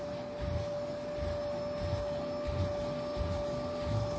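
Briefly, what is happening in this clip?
Kärcher carpet-cleaning machine running with a steady vacuum-motor noise.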